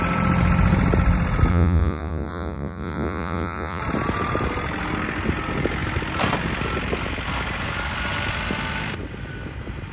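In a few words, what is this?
tractor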